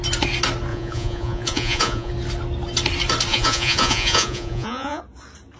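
Rapid clicking and clattering over a steady hum, stopping abruptly about four and a half seconds in. Then a pug gives two rising whining cries during her bath, calling for help.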